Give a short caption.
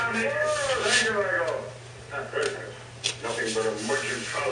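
Voices talking in the background, with a few short crinkles and rubs of stiff cardstock being folded, over a steady low hum.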